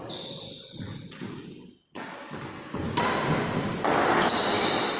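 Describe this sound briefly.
Badminton rally.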